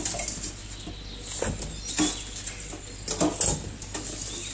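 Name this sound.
fruit dropping into pot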